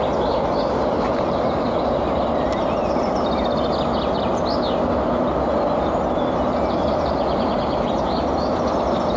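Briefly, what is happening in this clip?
Small birds chirping on and off in short high calls over a steady, even background hum.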